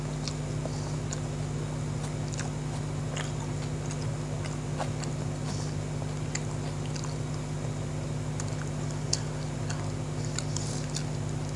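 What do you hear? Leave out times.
A person chewing a mouthful of sandwich, with many small scattered mouth clicks, over a steady low hum.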